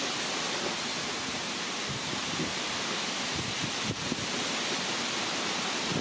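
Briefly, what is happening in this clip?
Steady rushing outdoor noise.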